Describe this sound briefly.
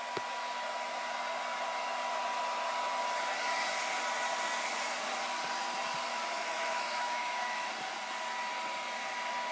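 Hand-held hair dryer running steadily, blowing air onto fresh paint, with a steady high whine from its motor.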